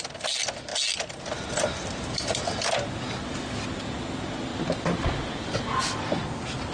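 Ratchet clicking in quick strokes, about two a second, loosening a hose clamp; it stops about a second in. A few scattered tool clicks follow, then a single sharp clack about five seconds in.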